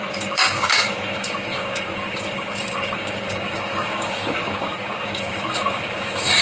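Two sharp clinks of steel kitchenware against the kadhai about half a second in, over a steady low hum; a few lighter knocks near the end as the spatula is taken up.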